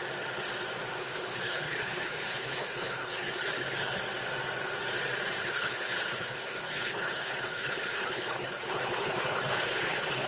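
Metal lathe running under power, with a steady gear whine, while a boring bar takes a last light cut inside a cast iron nozzle casting.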